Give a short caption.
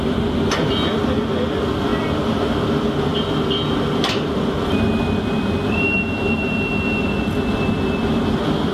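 Steady rumble and hum of shipboard machinery on a ship's deck at sea.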